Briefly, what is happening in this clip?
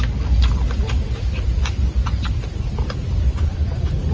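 A person chewing and eating boiled tiger prawn.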